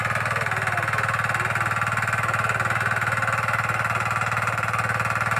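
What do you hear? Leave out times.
Diesel power weeder engine running steadily while the machine tills through weedy ground between plant rows.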